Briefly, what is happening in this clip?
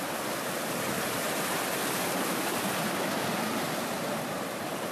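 Sea surf washing and breaking over volcanic rocks along the shore.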